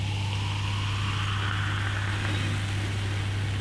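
Beer pouring gently from a bottle into a glass: a faint, steady fizzing hiss as the head forms.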